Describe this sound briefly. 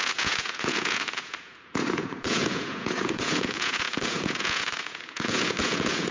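Evolution Snowstorm 2.0 compound fireworks cake firing shot after shot.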